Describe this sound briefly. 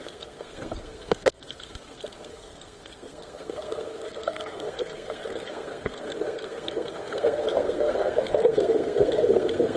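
Muffled underwater noise picked up by an action camera in its waterproof housing.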